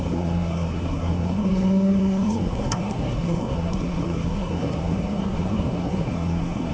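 Jeep TJ engine running steadily as the Jeep drives over snowy ground, picked up by a camera mounted on its hood. The hum swells briefly about one and a half seconds in, and a single sharp click comes about a second later.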